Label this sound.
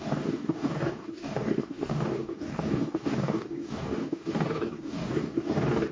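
milk churn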